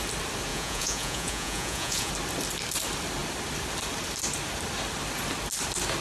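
A steamed tiger prawn's shell being peeled apart by hand: faint, scattered wet crackles and clicks, the sharpest pair about five and a half seconds in.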